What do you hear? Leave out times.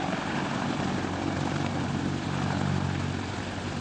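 Sikorsky CH-53 heavy-lift helicopter hovering with a slung Humvee: a steady low rotor drone under a broad rush of turbine and rotor-wash noise.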